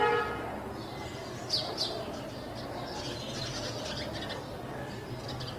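Small birds chirping: a couple of sharp high chirps about two seconds in, then a run of rapid high twittering for a few seconds. A brief steady pitched tone sounds at the very start.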